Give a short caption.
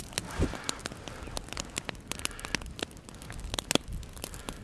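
Wood campfire crackling and popping densely.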